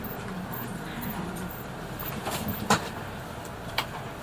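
A few short sharp clicks and knocks over a low steady background, the loudest about two and a half seconds in: a door intercom button being pressed and the front door being handled.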